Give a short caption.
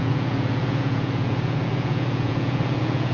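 Engine of a moving road vehicle running steadily at speed, with wind and road noise.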